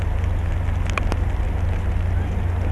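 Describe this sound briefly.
Wind rumbling steadily on the microphone.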